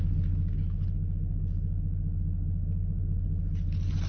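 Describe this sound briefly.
Steady low rumble of an idling engine.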